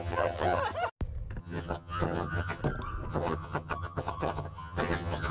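A dog moving at a door, its collar tags jingling amid rapid sharp clicks and scratches, with a thin high whine in the middle.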